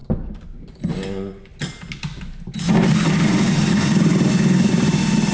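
Cordless Craftsman drill driving a hole saw into a plastic intake duct housing. It starts in short bursts, then about three seconds in it runs steadily at speed as the saw cuts through the plastic.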